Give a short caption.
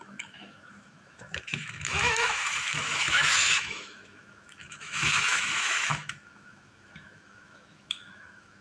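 Close-miked mouth sounds of someone eating soft cream cake, with soft chewing and smacking and small fork clicks.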